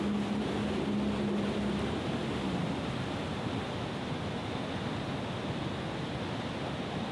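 Rescue jet ski engine running steadily over the rush of churning white water, its tone easing off and fading about two and a half seconds in, leaving the steady roar of the water.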